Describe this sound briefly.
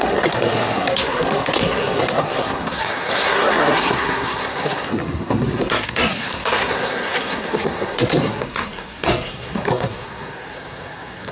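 Skateboard wheels rolling on smooth concrete, with several sharp clacks of the board's tail and deck hitting the ground as tricks are popped and landed.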